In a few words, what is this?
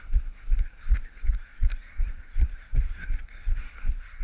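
running footsteps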